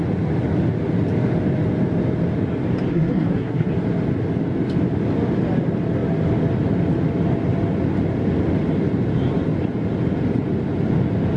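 Jet airliner cabin noise during the climb after takeoff: the engines and rushing air make a steady, low, even rumble, heard from a window seat over the wing.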